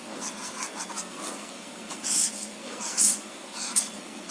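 Felt-tip whiteboard marker drawing short dashes on paper: a run of brief scratchy strokes, the two loudest a little past two and three seconds in.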